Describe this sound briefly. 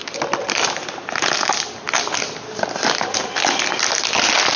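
Clear plastic shrink-wrap crinkling as it is peeled off a Blu-ray case.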